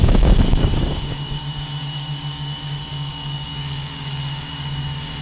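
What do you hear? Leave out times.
Electric motors and propellers of a multirotor drone running steadily in flight, heard from on board: a steady low hum with a thin high whine over a rushing noise.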